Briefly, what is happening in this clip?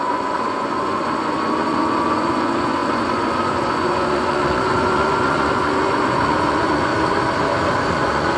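Sur-Ron X electric dirt bike under way.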